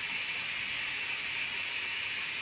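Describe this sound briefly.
Ninja Foodi pressure cooker venting steam through its pressure-release valve in a steady hiss after pressure cooking. The cooker is still under pressure, and the red float valve has not yet dropped.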